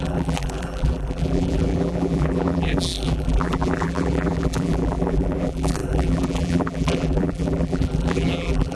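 Wind buffeting a handheld camera's microphone: a steady low rumble, with a few faint brief clicks and higher sounds behind it.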